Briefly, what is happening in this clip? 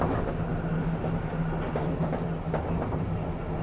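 Randen (Keifuku Electric Railroad) electric train running along the track, heard from on board: a steady low motor hum over wheel-on-rail rumble, with scattered clicks and knocks.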